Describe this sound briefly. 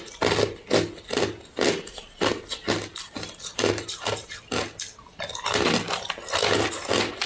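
Hard clear ice being bitten and crunched between the teeth: rapid runs of crisp cracks in bursts, with short pauses between bites.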